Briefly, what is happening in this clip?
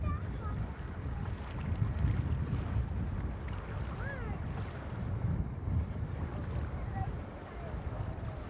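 Wind buffeting the camcorder microphone in gusts, over the distant drone of a jet ski's engine running across the water.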